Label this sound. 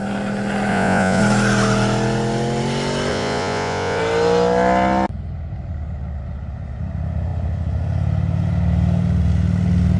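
motorcycle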